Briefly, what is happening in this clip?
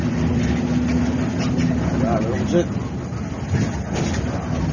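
A Philtranco coach's diesel engine running as the bus drives at highway speed, heard from inside the driver's cab. The engine note rises and falls as the speed changes.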